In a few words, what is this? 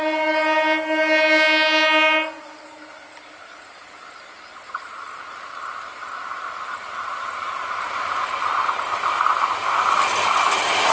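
train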